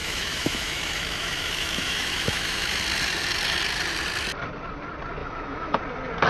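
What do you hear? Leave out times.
Electric motors and gear drive of a three-motor scale RC crawler on snow tracks, whining as it pushes through deep snow.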